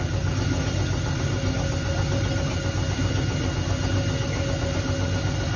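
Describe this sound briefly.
Zanussi ZWF16070W1 front-loading washing machine in a high-speed spin: a steady motor whine over the hum of the spinning drum.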